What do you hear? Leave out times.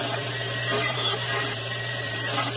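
Bandsaw running and cutting through a wooden board.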